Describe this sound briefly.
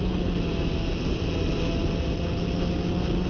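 Norma M20F sports prototype's engine pulling hard through the gears, heard from inside the open cockpit with wind noise.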